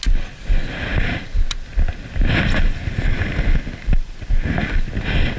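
Handling noise while a baitcasting rod and frog lure are handled and cast: clothing rustling against the camera and low knocks, with two sharp clicks, one just after the start and one a second and a half later.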